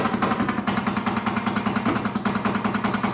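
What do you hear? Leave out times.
Fairmont M19 speeder's horizontally opposed two-cylinder two-stroke engine running with a fast, even popping beat.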